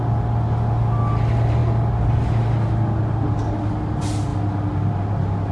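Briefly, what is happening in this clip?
Inside a New Flyer Xcelsior XD40 diesel city bus under way: the engine and drivetrain run with a steady low drone.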